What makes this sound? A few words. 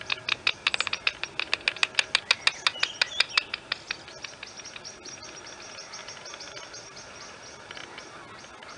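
bat detector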